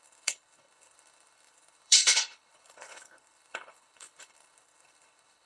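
Pliers cutting and prying at the plastic plug of a telephone extension lead: a series of sharp clicks and snaps, the loudest cluster about two seconds in.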